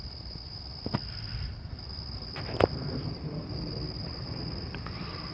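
Crickets trilling steadily in one continuous high note. Two short sharp clicks cut through, about a second in and near the three-second mark.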